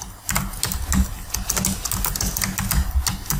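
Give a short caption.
Typing on a computer keyboard: a quick run of keystroke clicks.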